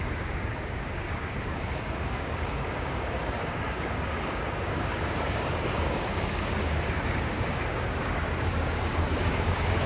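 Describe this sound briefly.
Cars and vans driving through floodwater covering a road, their tyres sloshing and throwing up spray over the engine noise. The splashing swells several times as each vehicle passes close by.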